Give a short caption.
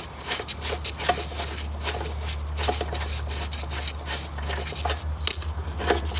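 Metal clinks, light knocks and scraping as the bolts holding the engine to a steel lawn mower deck are worked loose.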